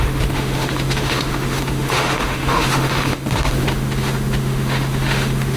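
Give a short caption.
Beeswax food wrap crinkling and crackling as hands fold and press it around a cabbage head.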